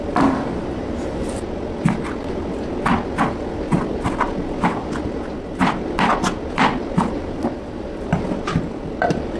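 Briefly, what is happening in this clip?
Kitchen knife knocking on a plastic cutting board while slicing vegetables: irregular sharp knocks.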